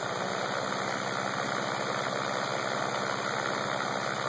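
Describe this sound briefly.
Lycoming R-680 nine-cylinder radial aircraft engine running on a test stand with its propeller turning, a loud, steady propeller-driven engine sound.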